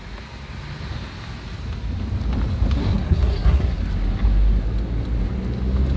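Four-wheel-drive engine running while driving on sand, with wind on the microphone. The engine gets louder about two seconds in.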